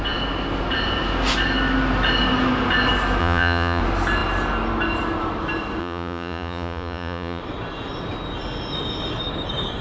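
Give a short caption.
GO Transit commuter trains.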